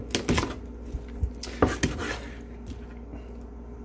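Chinese cleaver cutting through a Cornish hen's backbone: small bones cracking in a run of sharp snaps over the first two seconds, then quieter.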